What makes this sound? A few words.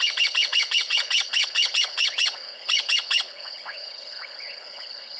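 bird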